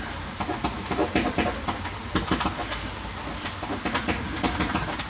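Pen scratching on paper while a line of equations is written by hand: many short, irregular strokes over a faint low hum.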